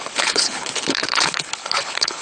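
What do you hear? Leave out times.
Kittens scrambling about, claws scratching and the plastic lining under the blankets crinkling: a run of quick crackles and rustles.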